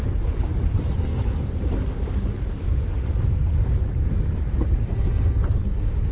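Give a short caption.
Wind buffeting the microphone in a steady low rumble, over the wash of choppy sea waves against the breakwater's tetrapods.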